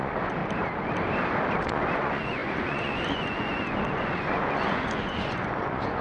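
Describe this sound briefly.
Steady rush of wind buffeting the microphone of an action camera mounted on an RC glider in flight, with a faint, wavering high whine above it.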